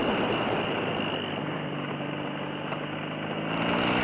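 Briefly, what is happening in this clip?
Motorcycle riding at road speed, a BMW R 1200 GS Adventure's boxer twin, heard from a camera mounted low beside the rear wheel: mostly steady wind and tyre rush.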